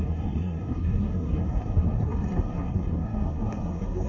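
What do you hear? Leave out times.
Tractor's diesel engine running steadily just ahead while it tows a dead-engined mini-truck, heard from inside the towed vehicle's cab together with the rumble of its tyres on the road.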